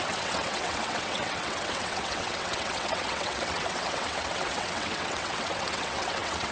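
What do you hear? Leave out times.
Small creek waterfall pouring over a rock ledge: a steady rush of splashing water.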